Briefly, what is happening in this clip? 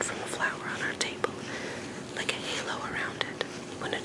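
Whispered reading aloud, full of sharp hissing 's' sounds, over a faint steady hum.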